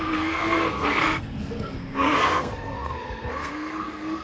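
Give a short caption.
BMW E36 coupe drift car sliding with its engine revving high and falling back again and again, tyres skidding on asphalt.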